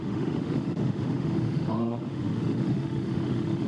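Bajaj Pulsar 150's single-cylinder engine running steadily at a cruise of about 65 km/h, heard from the saddle with wind and road noise over it. A brief bit of voice comes about halfway.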